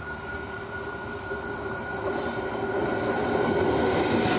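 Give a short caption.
WAG-7 electric locomotive hauling a long rake of BCNA covered freight wagons.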